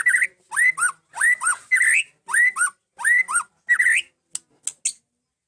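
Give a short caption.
White-rumped shama (murai batu Medan) singing loudly: a quick run of sharp, high clicking notes.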